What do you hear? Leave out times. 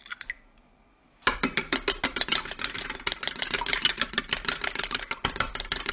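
Wooden chopsticks beating an egg in a stainless steel bowl.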